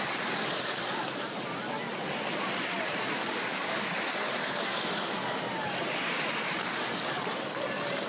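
Small surf washing up the sand and drawing back, the rush rising and falling in a few swells, with a crowd's voices faint underneath.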